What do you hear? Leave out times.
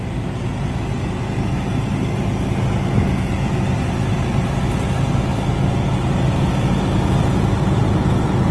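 Detroit Series 60 six-cylinder diesel of a Freightliner Columbia running steadily, powering the hydraulics of a Hiab knuckleboom crane as the boom moves.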